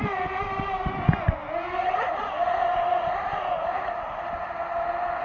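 Parrot Bebop quadcopter's four propellers humming steadily as it comes down to land, the pitch dipping and recovering about one and a half seconds in. Several low thumps sound under the hum.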